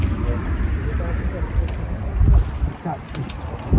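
Wind buffeting the microphone, a low rumble that eases off about three seconds in, with a dull thump shortly before and another at the end.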